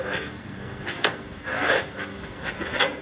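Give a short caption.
Thin aluminum siding sheet being worked in a portable siding brake.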